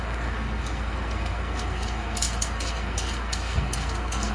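Light clicking of small hardware parts being handled by hand, with a quick cluster of clicks about halfway through and a few faint ones earlier, over a steady low hum.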